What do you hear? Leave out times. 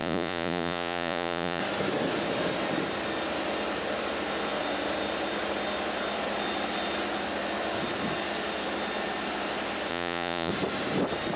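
Multiple tie tamper (track tamping machine) running steadily, its engine and hydraulics making a continuous mechanical drone.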